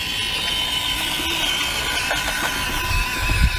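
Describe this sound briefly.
Axial SCX24 micro rock crawler's small electric motor and gears whining as it drives, the whine wavering up and down in pitch with the throttle.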